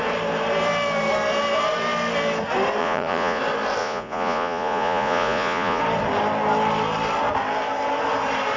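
Burnout car's engine held at high revs while its rear tyres spin in thick smoke. The engine note wavers and dips briefly about three and a half seconds in, then climbs back.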